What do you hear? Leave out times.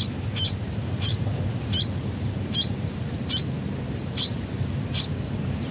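Yellow-vented bulbul nestlings begging for food.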